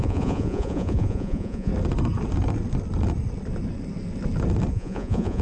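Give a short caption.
Mountain bike ridden over rough cross-country ground: a continuous rumbling of tyres and clattering of frame and chain.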